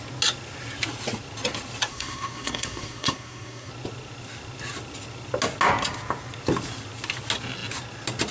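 Irregular small clicks and taps of a screwdriver tip against the plastic and metal of an opened CD-ROM drive as its front cover is worked loose, with a louder clatter about five and a half seconds in.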